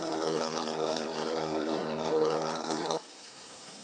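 Subaru Impreza rally car's flat-four engine running at a steady pitch as the car drives off. About three seconds in it cuts off abruptly to the faint steady splashing of a fountain.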